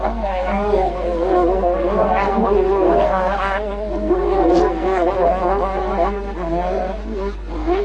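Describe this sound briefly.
Several motocross bike engines racing, their buzzing pitch rising and falling with throttle and gear changes as the bikes overlap.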